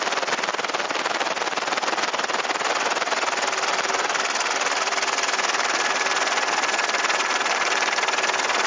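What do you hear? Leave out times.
Steady, loud rotor noise of an aircraft in flight, heard from on board.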